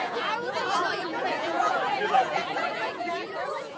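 A crowd of young fans chattering, with many voices talking over one another at once.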